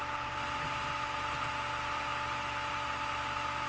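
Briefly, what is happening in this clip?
Steady background hum and hiss with a few thin, unchanging tones. Nothing starts or stops.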